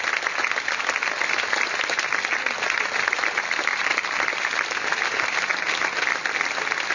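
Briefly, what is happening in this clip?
An audience applauding, a dense and steady clapping.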